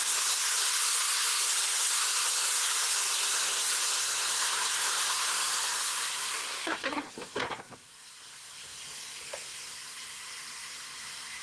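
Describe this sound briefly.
Chuck roast searing in the pot of a Cuisinart 3-in-1 multicooker on its brown/sauté setting.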